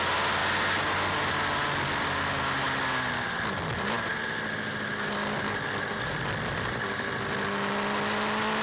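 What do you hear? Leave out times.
A Suzuki Hayabusa inline-four motorcycle engine powers a race car under way on track, with a steady low drone underneath.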